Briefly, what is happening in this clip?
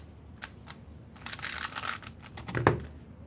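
Weilong GTS2 3x3 speedcube being turned rapidly during a timed solve.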